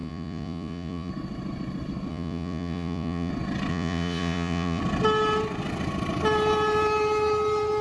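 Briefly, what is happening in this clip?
A CC 204-class diesel-electric locomotive hauling a passenger train approaches, its engine and wheels on the rails growing steadily louder.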